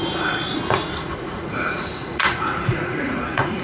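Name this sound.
chopping board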